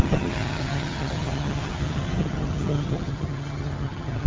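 Steady city-street traffic noise with a double-decker bus running close by, and now and then the voices of passers-by.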